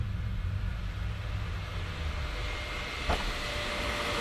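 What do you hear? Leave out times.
Stadler FLIRT electric multiple unit approaching on the track. Its running noise.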